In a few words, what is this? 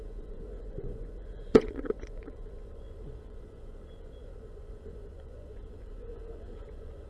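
fire engine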